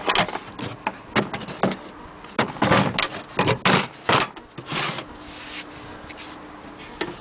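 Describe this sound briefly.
An old wooden sewing-machine case being handled: irregular knocks, taps and scrapes of wood.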